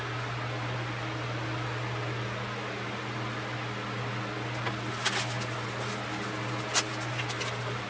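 Steady low electric hum of a tumbler cup-turner motor running, with a few light clicks about four and a half seconds in and again about six and a half seconds in as a stick works in a small cup of chunky glitter.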